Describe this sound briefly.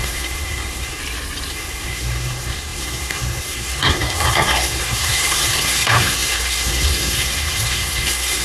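Chopped onion, ginger and garlic sizzling in olive oil in a stainless steel pot while a wooden spoon stirs them.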